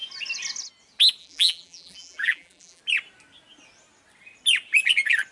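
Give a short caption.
Red-whiskered bulbul calling: phrases of quick, downward-sliding chirps separated by short pauses.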